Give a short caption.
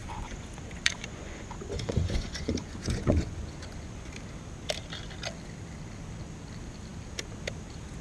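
Paddling a plastic sit-in kayak.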